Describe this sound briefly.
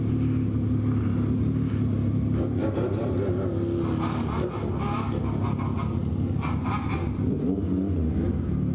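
Motorcycle engines running.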